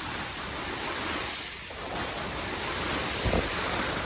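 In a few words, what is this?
wind noise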